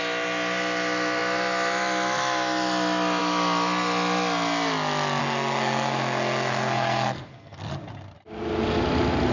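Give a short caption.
Modified pulling tractors running at full load down a pull track. First a Massey-Harris 44 whose engine note falls as it loads down.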